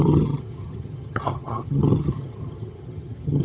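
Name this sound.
cat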